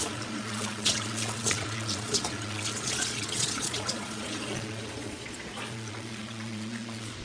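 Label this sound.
sink water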